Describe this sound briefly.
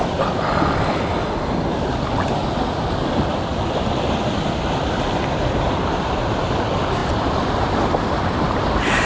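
Steady rush of flowing creek water over a riffle.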